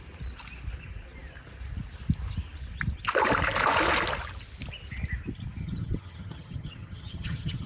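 A rohu fish thrashing at the surface inside a mesh net at the water's edge: one loud splashing burst about three and a half seconds in, lasting about a second. Low wind rumble on the microphone throughout.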